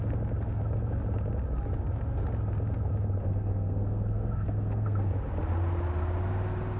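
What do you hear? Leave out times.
Off-road vehicle's engine running steadily while it drives along a rough dirt track, with light knocks and rattles over the bumps.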